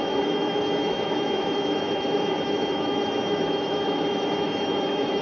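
Steady electrical hum with a thin, high-pitched whine from powered bench test equipment, unchanging throughout.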